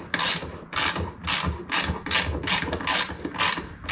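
Ratchet wrench clicking in short, evenly repeated strokes, about two a second, tightening a nut and lock washer onto a mounting bolt through a solar panel's frame.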